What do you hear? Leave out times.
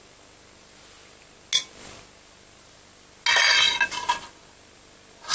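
Serving utensil knocking against dishes as beans are put onto a plate.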